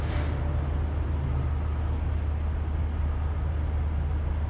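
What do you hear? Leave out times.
Steady low hum of an idling vehicle engine.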